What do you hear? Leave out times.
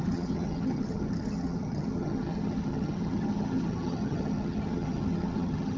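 Steady, loud cabin noise inside a Boeing 737-800 rolling along the runway after landing: its CFM56-7B engines and the rush of the airframe, with a steady low hum underneath.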